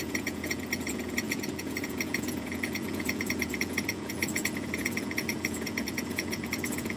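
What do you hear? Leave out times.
Two-stroke kart engine idling with a steady, fast rattle.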